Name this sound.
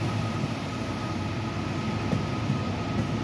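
diesel locomotive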